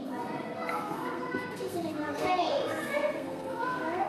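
Several young children talking and chattering at once, their voices overlapping in a classroom.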